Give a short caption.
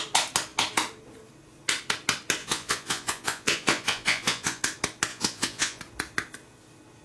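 Hands patting a ball of soft dough flat between the palms.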